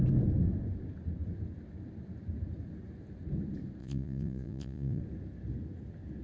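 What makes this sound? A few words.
thunder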